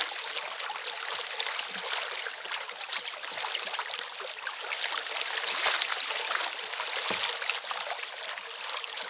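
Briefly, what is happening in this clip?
Water splashing and trickling around a recreational kayak being paddled through light chop: a steady run of small splashes and drips as the blades and small waves meet the hull.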